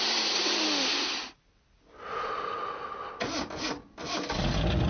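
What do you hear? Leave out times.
Electric motor and drivetrain of an Axial A10 Deadbolt RC truck, picked up by its onboard camera: a brief whine and a few clicks.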